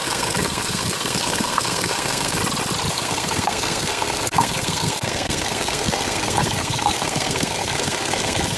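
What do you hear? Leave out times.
Computer mouse clicks at irregular intervals over a steady, noisy hum.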